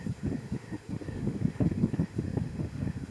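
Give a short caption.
Wind buffeting the microphone on an open boat, under a steady run of short, faint calls like birds honking.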